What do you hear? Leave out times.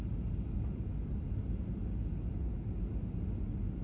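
Steady low rumble of a Boeing 737-800's CFM56 engines and the airflow, heard inside the cabin as the jet descends on approach.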